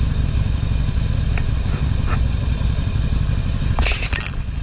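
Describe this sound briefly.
Motorcycle engine idling steadily.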